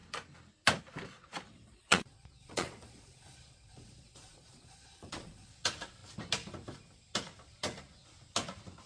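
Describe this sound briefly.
Large knife chopping bamboo on a wooden board.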